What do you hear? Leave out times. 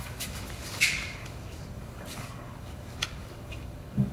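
Pens scratching on paper and papers being handled at a table, a string of small scratches and clicks over a steady room hum.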